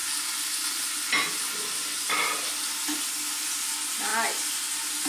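Chicken, spices and tomato paste sizzling steadily in a stainless steel pot while a spatula stirs and scrapes through them, with a couple of sharp knocks of the spatula about one and two seconds in.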